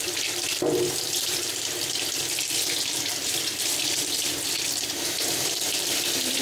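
Kitchen tap running into a stainless steel sink, the water splashing over cherries being rinsed by hand in a small container. A small knock about half a second in.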